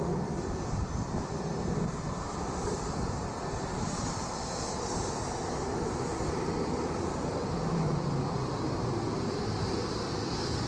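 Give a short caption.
Boeing 737-800 cabin noise: a steady rumble of its CFM56 engines and airframe.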